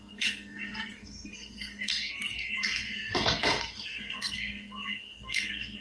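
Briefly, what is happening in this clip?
Eating sounds: a spoon clinking and scraping on a plate, with mouth smacks while chewing, about ten sharp clicks in all.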